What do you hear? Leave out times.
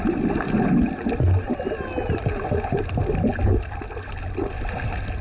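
Underwater water sound picked up by a submerged camera.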